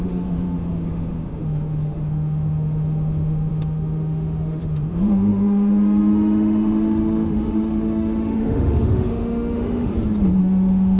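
Honda S2000's four-cylinder engine running under steady throttle on the road, its note holding an even pitch that drops about one and a half seconds in, jumps up and gets louder about halfway through, and eases down again near the end. The engine is freshly built and still being broken in.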